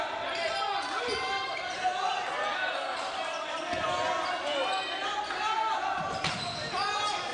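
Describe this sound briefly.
Basketball game in a gym: a basketball dribbling and bouncing on the hardwood court amid many overlapping voices of players and spectators, echoing in the large hall.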